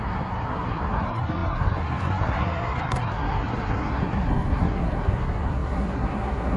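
Steady vehicle noise: a constant low rumble under an even hiss, with no distinct events.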